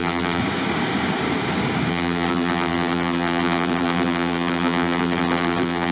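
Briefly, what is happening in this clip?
Steady rush of water jetting from a flood pump's discharge hose, with the pump's engine running underneath.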